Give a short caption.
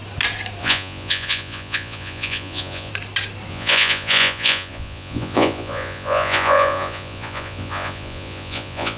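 Plastic and wooden toy tools clicking and knocking as they are picked up and set down on a wooden floor, in irregular taps and clatters throughout. A steady low hum and hiss lie underneath.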